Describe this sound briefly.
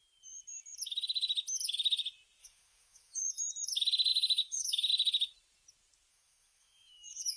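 Crested tit calling.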